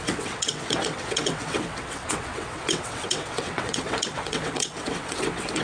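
Light, irregular metallic clicks and taps of a Veritas combination plane's depth stop being slid and set against a steel rule, with a few sharper ticks about two and a half and four and a half seconds in.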